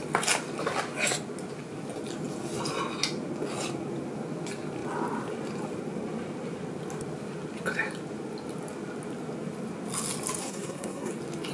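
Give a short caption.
A person eating a meal: scattered light clicks and knocks of chopsticks and a ceramic rice bowl against tableware, with chewing, over a steady low room hum.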